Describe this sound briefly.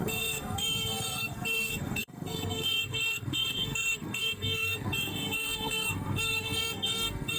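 Vehicles and motorcycles running in a slow street procession, with horns tooting over and over above the engine noise.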